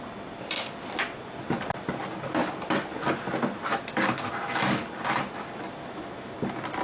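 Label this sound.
electric screwdriver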